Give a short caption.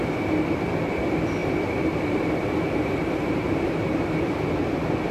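Stone-slab processing machine running steadily: a constant mechanical drone with a steady high whine over it, unchanging throughout.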